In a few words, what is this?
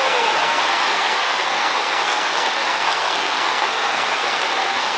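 rain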